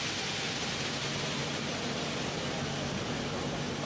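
Compressed air hissing out of a train, loudest at the start and slowly dying away over about four seconds, over the steady low background of a busy station hall.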